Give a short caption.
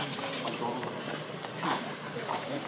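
Short, high animal calls that sweep up and down in pitch, a few times, over a low continuous murmur.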